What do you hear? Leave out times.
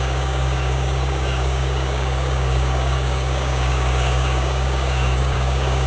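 Heavy earthmoving machinery's diesel engine running steadily with a deep, even hum.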